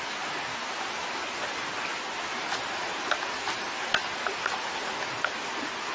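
Steady hiss of running water, with a few sharp clicks in the second half.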